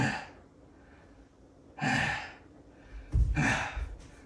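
A man breathing hard and sighing while he recovers from push-ups done to exhaustion: three heavy, breathy exhales a second or two apart, the first and loudest with some voice in it.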